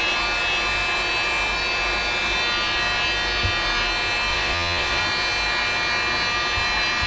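Electric heat gun running steadily, blowing hot air onto a sheet of EVA foam to soften it: an even motor whine with several steady tones over a rush of air.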